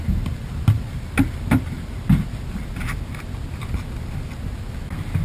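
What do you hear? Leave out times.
Parkour movement heard through the camera's own microphone: scattered footfalls, scuffs and sharp knocks of hands and feet on rail, gravel and concrete, over a low rumble.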